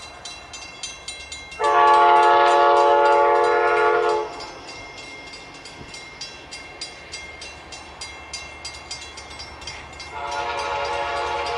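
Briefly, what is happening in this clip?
Amtrak passenger train's diesel locomotive air horn, several tones at once, sounding the grade-crossing signal: long, long, short, long. The last blast is held longest.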